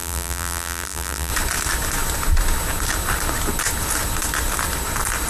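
Fingernails scratching and rubbing across a glossy magazine page in short, irregular strokes, with a single low thump about two seconds in.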